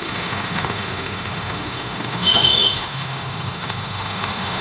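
Steady hiss of an open gas-stove flame, with marinated cauliflower florets sizzling as they roast on skewers over it. There are faint clicks as the metal skewers are turned, and a brief high-pitched tone about halfway through.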